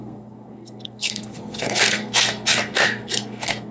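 Tarot cards being handled at a table: a run of quick, crisp card clicks and rustles as cards are worked off the deck, starting about a second in. A faint steady low hum runs underneath.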